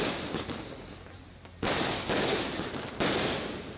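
Fireworks set off at ground level: three sudden bangs about a second and a half apart, each dying away slowly.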